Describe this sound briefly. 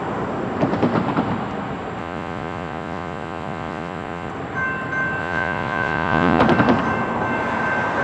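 Air horn of an approaching Norfolk Southern GE ET44AC diesel locomotive.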